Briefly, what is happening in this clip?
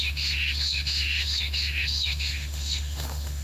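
Birds calling and chirping in dry scrub.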